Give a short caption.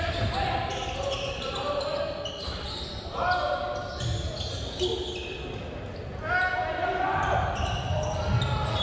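A basketball game in a large, echoing gym: voices shouting and calling on the court while a basketball bounces on the hardwood floor.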